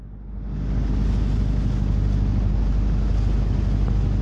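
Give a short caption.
A taxi boat's engine runs steadily under way, a low even hum, with wind rumbling on the microphone and water rushing past the hull.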